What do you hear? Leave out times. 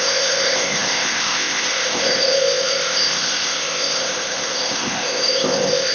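Vacuum cleaner running steadily, a constant rushing drone with a steady whine on top, as its floor nozzle is worked over carpet.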